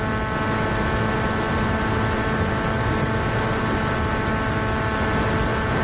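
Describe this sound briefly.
The electric motor and propeller of the Tek-Sumo RC plane, running with a steady droning tone over a rushing hiss.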